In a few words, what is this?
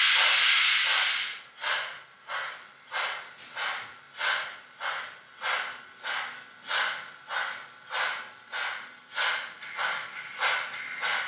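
model steam locomotive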